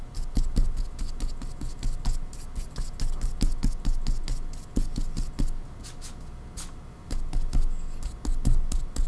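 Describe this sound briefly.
Small paintbrush drawing short lines of acrylic paint on paper: a run of quick, scratchy brush strokes and light ticks, uneven in pace.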